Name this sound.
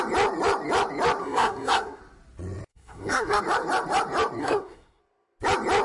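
dog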